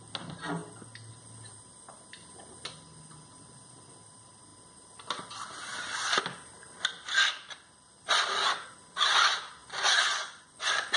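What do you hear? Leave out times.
A machete blade drawn repeatedly through the built-in sharpener of its plastic sheath.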